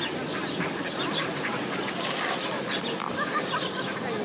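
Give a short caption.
Ducks and other birds calling around a pond: scattered short calls over a steady background hum.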